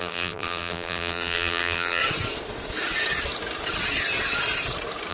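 Metal lathe turning a twist drill in its four-jaw chuck while a tool bit cuts at the drill's tip. A loud, harsh metal-on-metal scraping hiss swells and eases several times as the cut comes and goes.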